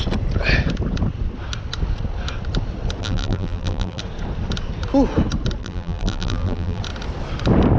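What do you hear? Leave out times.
Wind buffeting the microphone of a bicycle-mounted camera while riding into a headwind, a loud, steady low rumble with occasional sharper gusts.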